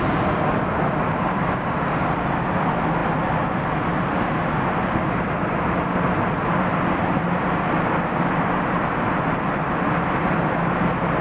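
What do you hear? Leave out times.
Steady road noise of a car driving through a road tunnel, heard from inside the cabin: tyre and engine hum with a constant low drone.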